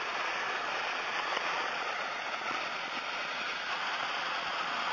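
Hot-air balloon propane burner on the grounded basket blowing a jet of gas that makes a white plume, with a loud, steady hiss.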